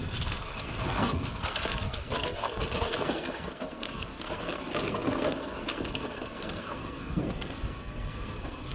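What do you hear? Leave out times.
Polygon Siskiu D5 mountain bike riding down a rough dirt trail: wind rushing over the action camera's microphone, with constant clatter and knocks from the bike over the ground.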